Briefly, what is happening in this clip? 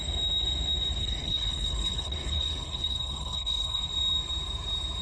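Loaded coal train rolling past behind Norfolk Southern diesel locomotives: a steady low rumble with a continuous high-pitched wheel squeal.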